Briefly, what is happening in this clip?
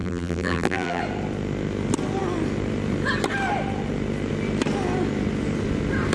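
A long tennis rally on a grass court.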